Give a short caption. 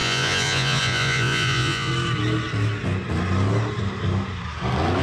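Chevy Silverado pickup doing donuts: the engine revs hard and unsteadily while the rear tyres spin and squeal on the pavement.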